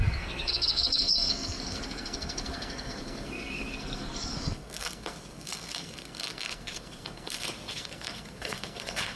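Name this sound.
wrapping paper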